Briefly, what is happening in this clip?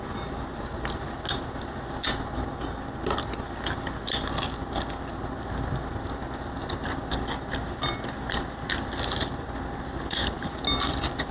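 Close-up eating sounds from rice being eaten by hand: irregular wet clicks of chewing and lip smacking, with fingertips tapping and scraping on a wooden tray to pick up loose rice.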